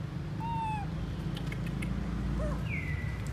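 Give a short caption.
Baby macaque giving a few short, high crying calls.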